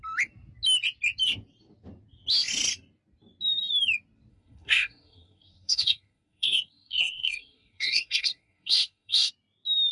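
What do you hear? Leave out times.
Male Oriental magpie-robin singing in short, loud phrases: clear whistled notes, a few falling slurred whistles, and harsh rasping notes mixed in.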